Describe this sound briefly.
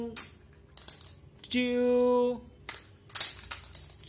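Small hard plastic clicks and clatter as plastic balls are set into a plastic toy car-carrier trailer.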